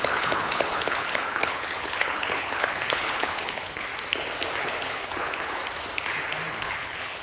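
A small group of people applauding with steady, fast clapping that slowly dies down toward the end.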